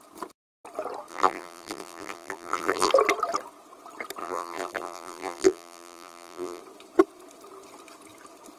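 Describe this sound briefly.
Underwater ambience picked up by a camera: a steady muffled water hiss with scattered small clicks.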